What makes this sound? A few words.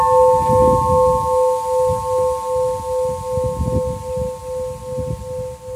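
locomotive bell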